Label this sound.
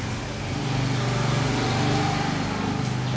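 vehicle engine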